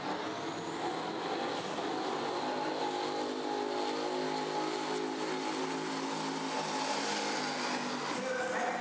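Two V8 drag cars, a V8-swapped Nissan Silvia and a Ford Falcon XR8, launching and running at full throttle down the drag strip, heard from the grandstand. Their engines hold a steady, loud note as they pull away, which changes near the end.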